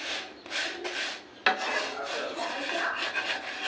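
Wooden spatula rubbing and pressing a roti against a dry metal karahi while it is reheated: a few short swishes, then a sharp knock about one and a half seconds in, followed by steady scraping.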